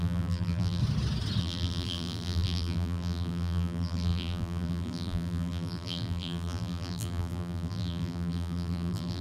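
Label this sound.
bird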